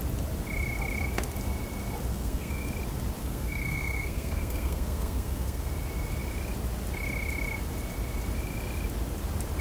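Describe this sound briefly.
Night camping ambience.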